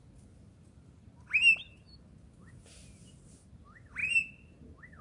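Spurfowl calling: a short rising whistled note about one and a half seconds in, another about four seconds in, and a third near the end joined by several softer overlapping notes from more than one bird.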